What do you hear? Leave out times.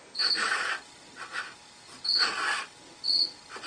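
Oiled fingers rubbing oil onto the bare steel parts of a 3-jaw lathe scroll chuck.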